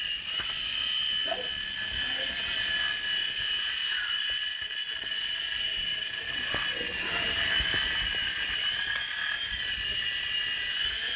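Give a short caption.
Solo Pro micro RC helicopter flying: the steady high-pitched whine of its small electric motors and rotor, the pitch wavering slightly as it manoeuvres.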